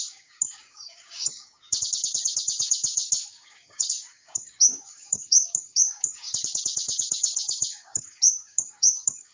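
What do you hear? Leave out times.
A caged kolibri ninja sunbird singing.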